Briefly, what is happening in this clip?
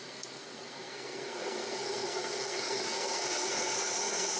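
Harrison Alpha 550 CNC lathe's spindle drive and headstock gearing starting up in the low speed range.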